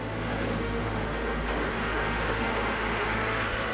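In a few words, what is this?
motor vehicle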